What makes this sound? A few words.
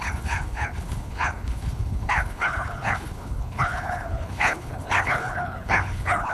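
dog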